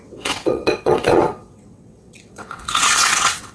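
Crispy roast pig skin crunching as it is bitten and chewed close to the microphone: a cluster of crackly crunches about half a second in, then a longer dense crunch near the end.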